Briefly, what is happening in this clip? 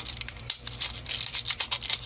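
Clear plastic wrap being torn along its perforations and peeled off a plastic toy ball: dense crinkling and crackling made of many small clicks.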